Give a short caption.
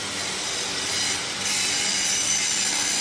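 Angle grinders grinding steel castings.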